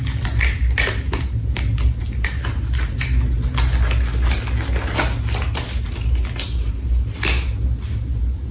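Sterile surgical gloves being pulled on, with their paper wrapper crinkling: a string of soft rustles and crackles, with one sharper click about seven seconds in.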